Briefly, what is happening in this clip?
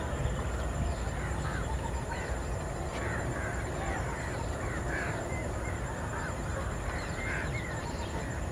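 Wild birds chirping and calling over and over in short notes, over a steady high-pitched whine.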